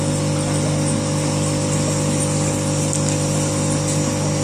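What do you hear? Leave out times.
Steady hum of an aquarium pump, with bubbling water from the air stones over it.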